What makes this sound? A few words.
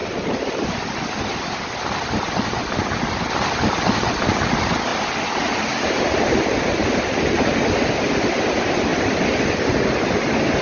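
waterfall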